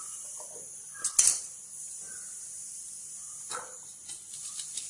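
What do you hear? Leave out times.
Ingredients such as garlic cloves, ginger and peppercorns being picked off a steel plate and dropped into a stainless-steel mixer jar: scattered light clicks and taps, over a steady hiss.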